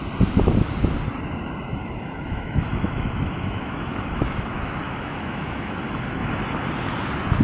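Wind buffeting the microphone over the steady rush of rough surf breaking on the shore, gusting hardest in the first second or so, with one brief low thump near the end.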